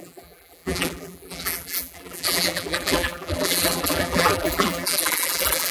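Steel cattle crush being opened to let a weighed animal out: metal gates and latches clank and knock, getting louder from about half a second in and ending in a fast, continuous metallic rattle.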